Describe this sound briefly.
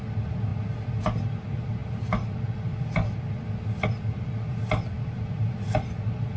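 Cleaver chopping bitter gourd on a wooden chopping block.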